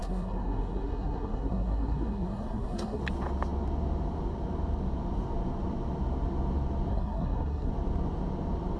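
Car driving along a paved road, heard from inside the cabin: a steady low engine and road rumble, with a few faint clicks about three seconds in.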